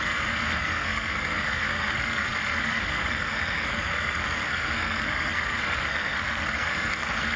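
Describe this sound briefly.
Light propeller aircraft's engine and propeller running steadily in flight, with a constant rush of airflow over an outside-mounted camera.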